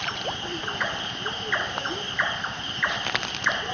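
Night chorus of frogs calling over a steady drone of insects: short croaks about twice a second, with a few sharp clicks a little after three seconds in.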